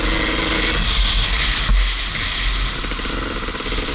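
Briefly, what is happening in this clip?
Two-stroke dirt bike engine at high revs, its pitch climbing again and again as it pulls hard through the gears, with heavy wind rumble on the helmet microphone.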